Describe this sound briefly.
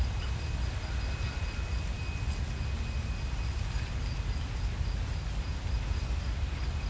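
Summer insects trilling steadily, one holding a continuous high note and another pulsing rapidly above it, over a low wind rumble.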